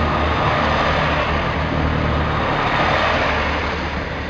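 First Great Western Class 165/166 Turbo diesel multiple unit passing close by as it pulls away, its diesel engines droning steadily under the running noise of the train. The sound starts to fade near the end as the unit moves off.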